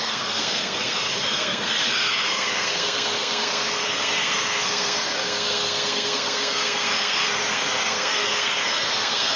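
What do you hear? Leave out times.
Handheld steam cleaner hissing steadily as it jets steam onto fabric upholstery, with a faint steady hum beneath the hiss.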